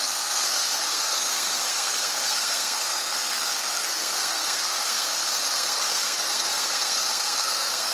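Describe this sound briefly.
A 500-gram firework fountain spraying silver sparks makes a loud, steady, high hiss.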